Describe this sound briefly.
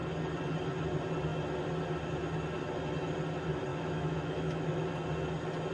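Metal lathe running under cut, its tool cutting into a hard steel drive shaft: a steady machine hum with an even cutting hiss over it.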